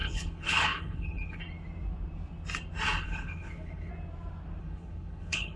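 Marker pen scraping lines onto a galvanized steel cable tray along a steel try square, three short strokes about two and a half seconds apart, with light clicks of the square against the metal. A steady low hum runs underneath.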